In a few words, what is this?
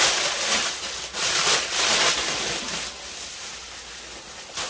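packing material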